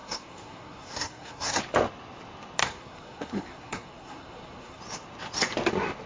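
Large fabric shears snipping through grey fabric in short, irregular snips, several in quick succession about one and a half seconds in and again near the end.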